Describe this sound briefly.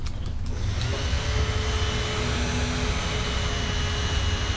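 Small handheld electric fan whirring steadily with a faint whine, blowing air at the face to dry freshly sprayed setting spray.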